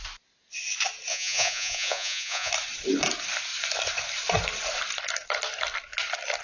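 Wire balloon whisk stirring egg whites and granulated sugar in a glass bowl, to dissolve the sugar. It makes a steady scraping swish from about a second in, and its wires click against the glass more and more often from about five seconds in.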